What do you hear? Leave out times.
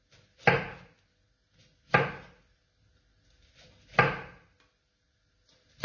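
Kitchen knife slicing through an artichoke on a wooden cutting board.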